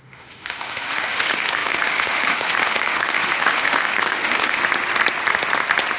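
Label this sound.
audience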